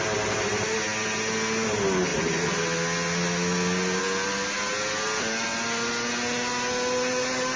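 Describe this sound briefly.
Yamaha RD250 two-stroke twin with homebrew expansion-chamber exhausts, run under load on a roller dyno.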